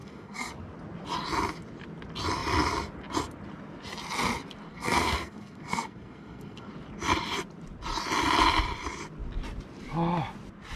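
Cup-noodle ramen being slurped: a series of short, breathy slurps about a second apart, with a longer one near the end.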